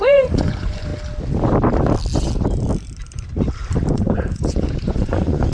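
Loud wind buffeting the camera microphone, a dense low rumble mixed with rustling and crackling handling noise as the camera is moved.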